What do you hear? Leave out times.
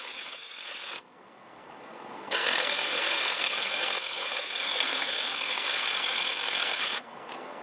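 Cordless drill boring holes through a quarter-inch steel bracket held in a C-clamp.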